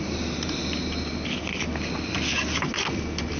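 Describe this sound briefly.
Paper pages of a CD booklet being handled and turned: a few short rustles and taps.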